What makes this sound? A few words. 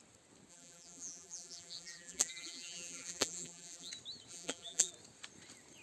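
fire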